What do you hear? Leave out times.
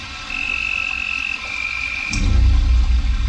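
Film soundtrack played loud through a home theater system of electrostatic speakers and subwoofers.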